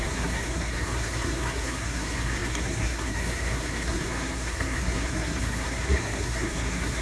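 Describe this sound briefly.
Yellow curry sauce simmering in a frying pan on a gas burner: a steady bubbling hiss with a few faint pops.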